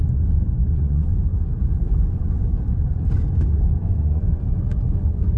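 Steady low rumble of a car driving, heard from inside the moving car: road and engine noise, with a few faint clicks about halfway through.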